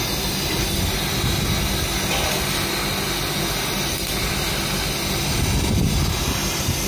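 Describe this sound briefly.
TIG (argon) welding arc on a stainless steel pipe joint, a steady hiss as the torch is weaved along the weld.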